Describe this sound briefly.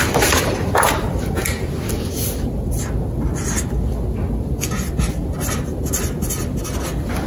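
A marker writing on a sheet of paper on a glass tabletop, a run of short scratchy strokes.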